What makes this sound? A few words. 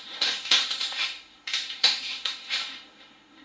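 plastic wrapping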